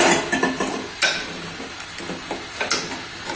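A spoon stirring khichdi in a metal pressure cooker pot, with a few sharp, briefly ringing clinks of metal against metal over a faint sizzle.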